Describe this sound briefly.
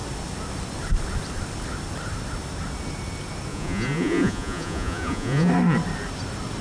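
Cattle mooing.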